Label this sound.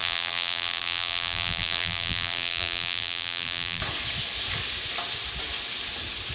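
frying chicken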